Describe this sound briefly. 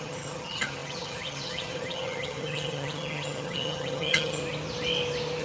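Songbirds chirping and twittering, with a few sharp single chip notes standing out.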